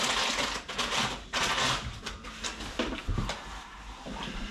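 Rustling and scattered clicks and knocks of things being handled, with one louder rustle just before two seconds in.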